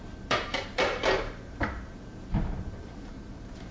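Kitchen clatter: a quick run of sharp clicks and knocks about half a second to one and a half seconds in, then two more knocks, the last a dull thump.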